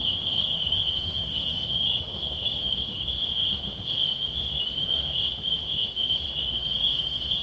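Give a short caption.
A steady high-pitched chorus of small calling creatures, dense and unbroken throughout.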